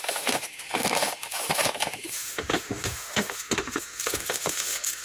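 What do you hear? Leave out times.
Plastic bags and cardboard packaging crinkling and rustling in the hands, with scattered clicks and rattles of small plastic accessories being unpacked.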